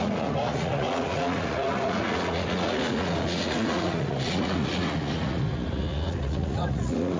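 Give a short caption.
A car engine with a loud exhaust running and being revved up and down again and again, over crowd voices.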